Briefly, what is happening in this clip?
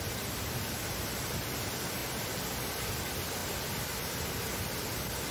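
Benang Kelambu waterfall, many streams of water cascading over mossy rock into a shallow pool: a steady, unbroken rush of falling water.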